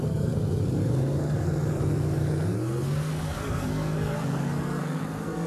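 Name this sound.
car engine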